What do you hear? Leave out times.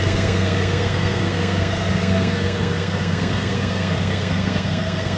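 Kubota rice combine harvester's diesel engine running steadily under harvesting load.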